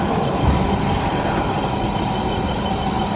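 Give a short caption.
Radio-controlled model trucks driving: a steady whine of small motors and gearing over the general noise of a busy hall.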